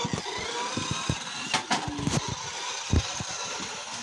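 Small electric motor of a toy RC car whirring steadily as it drives over carpet, with a few sharp knocks.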